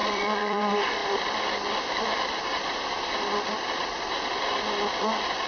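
A flying insect buzzing close by, loudest from about half a second to just over half a second in, then coming back fainter and briefly a few more times, over a faint steady hiss.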